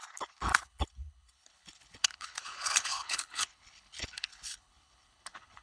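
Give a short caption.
Paperboard pie sleeve torn open along its perforated tear strip, in a series of short rips with the carton handled between them.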